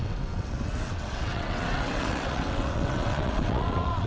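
Wind buffeting the microphone of an action camera on a moving Sur-Ron X electric dirt bike, with a steady rumble of road and traffic. A short rising tone comes near the end.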